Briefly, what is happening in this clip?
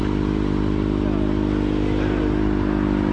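A motorcycle engine idling steadily close by, an even, unchanging hum.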